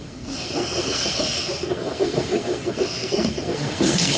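Kitchen tap turned on about four seconds in, water running in a steady hiss. Before that, only faint scattered noises.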